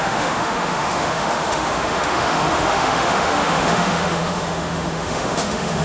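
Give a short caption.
Road vehicle noise.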